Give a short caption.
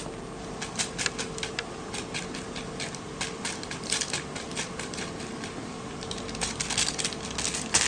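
A cat playing with a toy: scattered crinkling and light clicks as it paws at the toy and pounces.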